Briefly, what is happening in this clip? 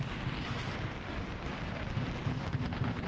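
A long string of firecrackers going off in a continuous, dense crackle of rapid pops.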